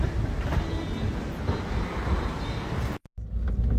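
Uneven low rumble of outdoor noise on a phone recording. It breaks off about three seconds in, and after a brief gap a car's low road rumble follows, heard from inside the moving car.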